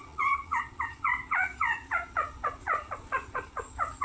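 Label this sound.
puppy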